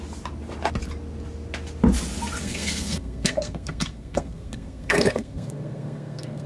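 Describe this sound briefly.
Kitchen prep sounds: a spoon clinking and stirring sauce in a glass measuring cup.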